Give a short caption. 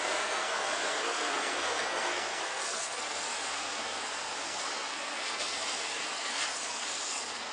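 Loram rail grinder train grinding the rails: a loud, steady grinding hiss from the rotating grinding stones on the railhead, mixed with the train's running noise.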